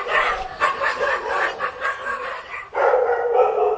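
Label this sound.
animals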